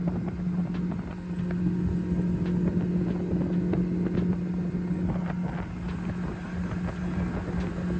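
Boat's outboard motor running at a steady cruising speed, with wind rushing over the microphone and scattered light ticks.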